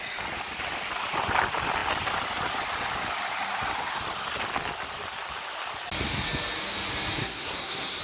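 Rumbling, rustling noise on the microphone. About five and a half seconds in, a steady machine hum starts and runs on under a higher hiss.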